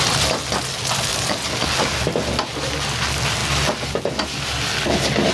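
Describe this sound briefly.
Fried rice sizzling in a hot wok while a metal ladle repeatedly clacks and scrapes against the wok as the rice is stirred and tossed.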